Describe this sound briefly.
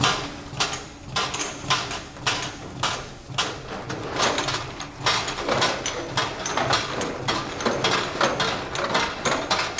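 Horizontal bottle labeling machine running.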